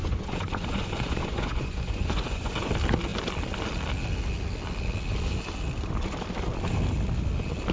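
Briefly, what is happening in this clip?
Mountain bike descending a rocky trail: wind buffeting the microphone as a heavy rumble, with the bike rattling and clattering over rocks in many quick knocks.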